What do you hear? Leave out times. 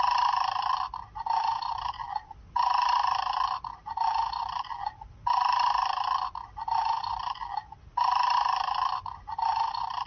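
Battery-powered 'Mad Dog' bulldog toy playing its recorded snoring through its small speaker, the sound of its sleeping mode.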